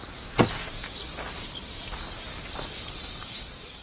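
Footsteps on grass, with a single sharp knock about half a second in and faint bird chirps scattered throughout.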